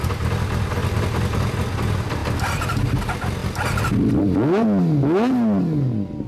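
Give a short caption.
Kawasaki ZRX400 inline-four idling through an aftermarket chrome slip-on exhaust.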